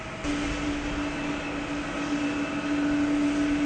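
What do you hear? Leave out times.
Airbus A321neo's Pratt & Whitney geared turbofan engines running with a steady whine over a rushing noise.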